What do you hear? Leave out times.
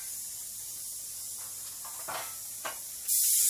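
Air paint spray gun hissing in repeated bursts as the trigger is pulled and released, spraying paint.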